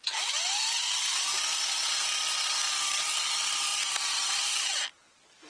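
Haynes build-your-own model engine turned over by its small electric motor: a motor whine that rises in pitch over the first second or so and then holds steady, over a busy whirring rush from the turning mechanism. It stops suddenly about five seconds in.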